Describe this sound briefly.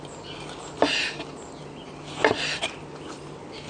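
Chef's knife slicing through grilled steak on a wooden cutting board.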